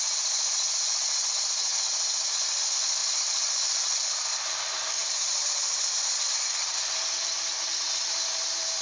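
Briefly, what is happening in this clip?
Sawmill band saw running and cutting lengthwise through a rain tree log, a steady loud high hiss of the blade in the wood.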